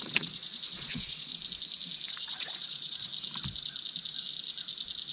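A steady chorus of insects, a high, fast-pulsing trill, with a few faint clicks.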